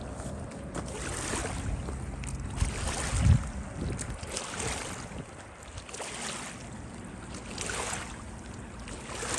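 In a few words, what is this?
waves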